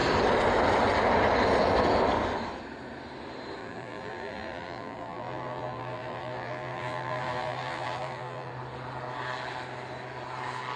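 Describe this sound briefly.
A pair of delta-wing fighter jets taking off together at full power, a loud steady jet roar that swells again shortly before it stops.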